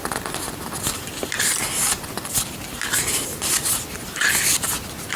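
Pages of a paperback booklet being turned and handled: a string of short, irregular papery rustles and flicks.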